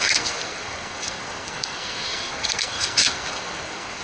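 Mostly near silence, with faint clicks and rustles of a small clear plastic bead container being handled: a few just at the start and a short cluster about three seconds in.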